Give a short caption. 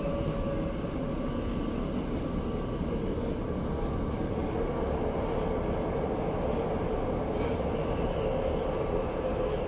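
Tokyo Metro Marunouchi Line 02 series subway train running between stations: a steady rumble of wheels on rail.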